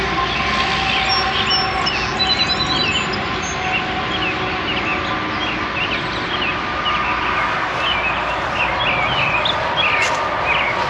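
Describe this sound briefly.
Outdoor ambience: many small birds chirping and twittering continuously, with a steady background rumble like distant traffic.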